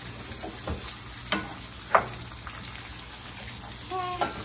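Steady sizzle of eggs and bacon frying, with a wooden spoon stirring eggs in a stainless steel pan and knocking against the pan three times. A short pitched sound comes near the end.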